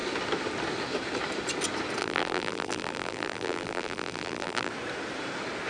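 Cat 308E compact excavator travelling on its crawler tracks, the tracks clanking and rattling over the running engine, with a brief high squeak about two seconds in.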